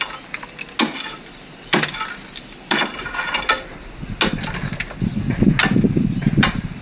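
Long steel bar jabbed again and again into the concrete and tile seal of a cemetery wall niche, breaking it open. It lands about once a second with sharp knocks and a clink of broken concrete chips. There is a rougher, lower scraping rumble of rubble about five to seven seconds in.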